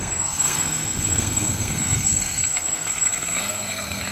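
Electric motor and propeller of a small foam RC trainer plane running at speed on its takeoff roll, a steady high whine, with wind rumbling on the microphone.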